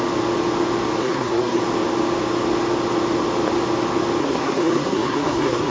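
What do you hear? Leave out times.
Steady background hiss with a constant low hum, like a running fan or electrical room noise; no sound from the brushwork stands out.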